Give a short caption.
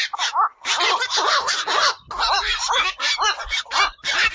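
Black-crowned night herons calling: many short calls in quick succession with only brief gaps.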